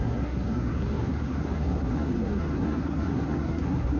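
Boeing 777 flight simulator's takeoff-roll sound at takeoff thrust: a steady low rumble of engines and runway roll, with a faint steady whine above it.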